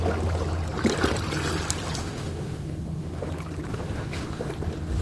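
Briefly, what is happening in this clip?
Small waves lapping and splashing against a rocky shoreline in uneven surges.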